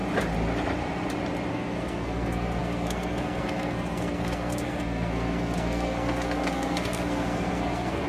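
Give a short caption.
Backhoe's diesel engine running steadily as its bucket digs into a beaver lodge, with a few sharp cracks and knocks of the bucket breaking into the packed sticks and mud.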